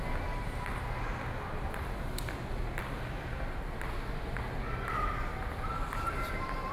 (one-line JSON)
{"title": "New Taipei City, Taiwan - At the station mall", "date": "2012-11-10 14:58:00", "latitude": "25.01", "longitude": "121.46", "altitude": "20", "timezone": "Asia/Taipei"}